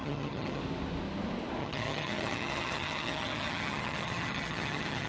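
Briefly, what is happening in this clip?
Heavy military truck's engine running as it drives down a ship's vehicle ramp, a steady mechanical drone with a low hum. The sound changes abruptly several times, where shots are cut together.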